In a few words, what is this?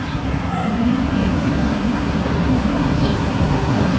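garbage truck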